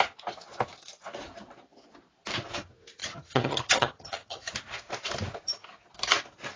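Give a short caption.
Plastic internal parts and rubber hoses of a Siemens EQ.5 bean-to-cup coffee machine being handled and pulled free by hand: irregular clicks, knocks and rattles with rustling between them.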